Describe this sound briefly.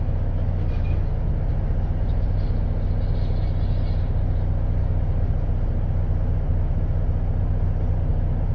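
Steady low rumble of a vehicle's idling engine heard from inside the cab.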